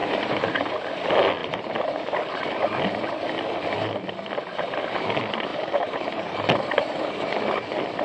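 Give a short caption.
Plarail toy train running on plastic track: the small battery motor and gears whirring, with irregular clicking and rattling as the wheels pass over track joints, picked up by a camera riding on the train.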